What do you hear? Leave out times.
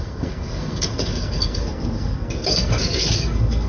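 Scattered metallic clinks and taps of hand tools and metal parts being handled.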